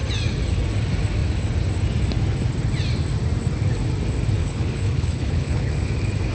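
Outdoor ambience: a steady low rumble with a faint, steady high whine, and three short falling chirps from an animal, about half a second in, near the middle and near the end.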